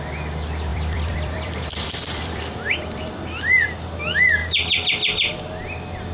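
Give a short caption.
Songbirds calling around feeders: several short, fast trills and small rising chirps scattered through the clip.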